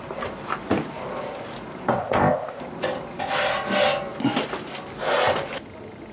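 Old sheet-metal beer crate being handled and shifted on a wooden tabletop: a few knocks, the loudest about two seconds in, then two stretches of scraping as it slides.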